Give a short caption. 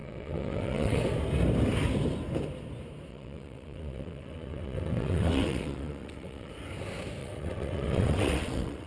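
Velomobiles, fully enclosed recumbent tricycles, rolling past fast one after another, each pass a deep rumble that swells and fades, about six passes in all.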